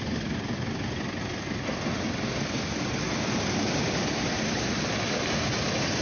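Steady wind rumbling on the microphone over the wash of small waves breaking on the beach.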